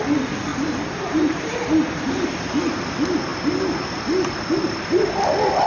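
Chimpanzee pant-hoot: a series of low hoots, about two a second, that quicken and rise in pitch toward the end as the call builds to its climax.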